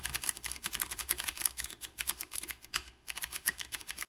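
Fast, continuous typing on a mechanical keyboard: a dense run of sharp key clicks and clacks, with a brief pause a little after three seconds.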